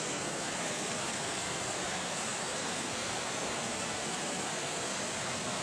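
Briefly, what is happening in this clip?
Waterfall and rocky river in heavy flood, swollen by continuous monsoon rain: a torrent of water pouring and churning over rock, a steady, unbroken rush of water.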